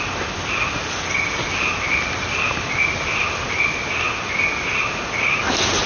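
Night ambience of a frog calling: a steady run of short, even croaks, about two a second. A louder rustling noise rises near the end.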